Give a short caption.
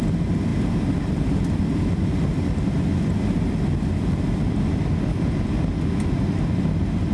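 Steady, loud cabin noise inside a Boeing 757 descending on approach: a low rumble of airflow and the jet engines, with a faint steady whine above it.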